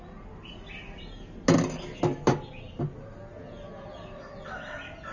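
Birds chirping in the background, with a quick run of three or four sharp knocks about one and a half seconds in.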